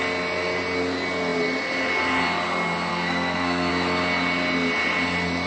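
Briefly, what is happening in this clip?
Sanitaire 886E commercial upright bag vacuum running steadily on carpet, its motor giving a constant high whine over the rush of suction while it is pushed over the carpet.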